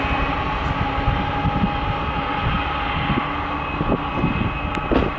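A freight train's loaded centerbeam flatcars rolling past, wheels clacking over the rail joints under a steady rumble with a faint held whine; the clacks come thicker in the last couple of seconds.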